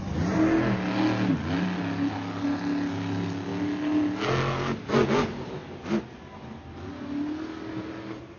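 Monster truck engine revving hard, its pitch rising and falling, with a few short, sharp louder bursts around the middle.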